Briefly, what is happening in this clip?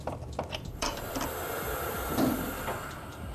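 A few sharp metal clicks.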